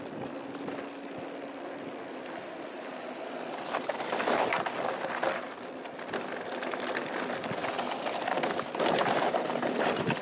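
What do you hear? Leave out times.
Mountain bike riding down a rough dirt trail: tyres crunching over dirt and rock, with the chain and frame rattling and knocking over bumps.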